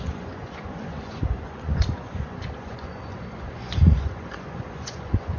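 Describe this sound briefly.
Close-up eating sounds of mutton biryani: chewing with wet mouth smacks and clicks, coming irregularly.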